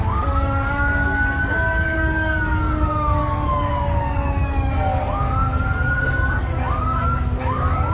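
Fire truck siren wailing. Its pitch climbs quickly, holds high, then slides slowly down, and it starts its climb again twice more. A low rumble runs underneath.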